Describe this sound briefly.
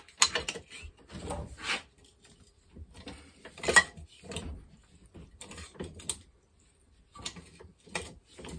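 Irregular metal clicks, taps and clanks as a flat steel strip is set in a bench vise and bent with a lever bar.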